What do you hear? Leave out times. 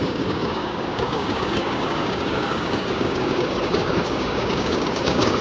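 Large-scale ride-on model train running along its track, with a steady clatter of wheels over the rail joints.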